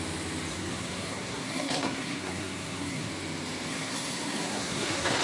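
SANY SY215C hydraulic excavator running steadily while it digs, with two short scraping crunches, about 2 seconds in and again near 5.5 seconds, as the bucket works into soil and brush.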